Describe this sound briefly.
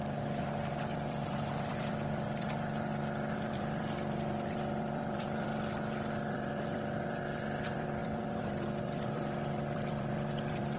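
Motorboat engine running at a steady pitch, with water noise under it.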